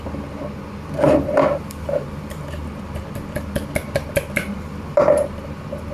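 Cut lemon and ginger pieces dropped and pushed into a glass jar, knocking and clinking against the glass. A few knocks come early, then a quick run of small ticks, then two louder knocks.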